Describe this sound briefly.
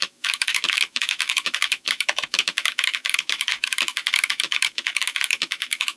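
Fast typing on a mechanical keyboard with stock Gazzew U4T 65g tactile switches, GMK Hennessey doubleshot ABS keycaps, an FR4 plate and an aluminium Tofu60 case.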